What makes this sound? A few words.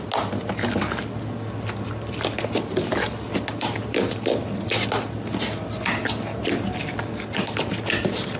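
slime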